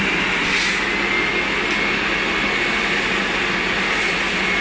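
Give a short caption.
Thomas washing vacuum cleaner running steadily with its upholstery nozzle drawn over fabric chair cushions, sucking up spray water.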